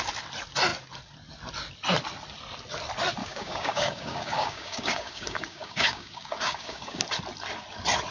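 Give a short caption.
American Staffordshire terriers playing in shallow lake water.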